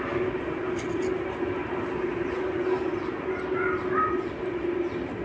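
A steady low mechanical hum with a constant drone over background hiss.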